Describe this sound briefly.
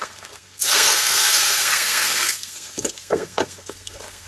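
Pistol-grip spray nozzle on a water hose spraying water in two bursts.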